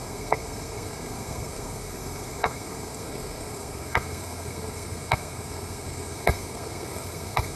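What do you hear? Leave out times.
Hatchet splitting a piece of firewood on a wooden chopping block: a series of sharp chopping strikes, two softer ones first.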